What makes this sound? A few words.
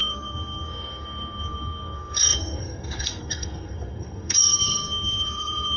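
bell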